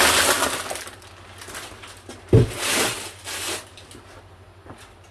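Crinkling of plastic packaging being cleared away, then a single sharp thump about two and a half seconds in with a short rustle after it. After that only a few faint ticks are heard.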